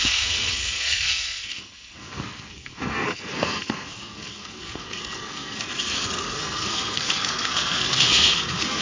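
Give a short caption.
Snow scraping and hissing under a rider's edges on a groomed piste, with wind rushing over a helmet-mounted microphone. It grows louder as the rider picks up speed.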